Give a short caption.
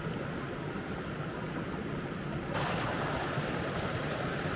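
Shallow mountain stream running over rocks.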